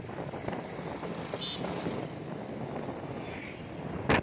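Wind rushing over the microphone of a moving motorcycle, with the bike's engine and road rumble underneath. A single sharp knock, the loudest sound, comes near the end.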